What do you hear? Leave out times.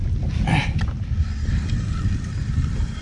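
Wind buffeting an action camera's microphone over open water from a fishing kayak.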